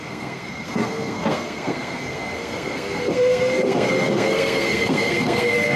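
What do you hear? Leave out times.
Electric train running on the track close by, with sharp wheel clicks over rail joints.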